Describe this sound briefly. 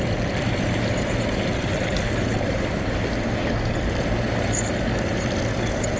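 Small boat's motor running steadily at trolling speed, with water noise around the hull.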